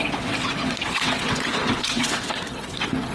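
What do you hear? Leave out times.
Close-miked eating: crisp potato-chip crunches, sandwich bites and chewing from two people, quiet and irregular.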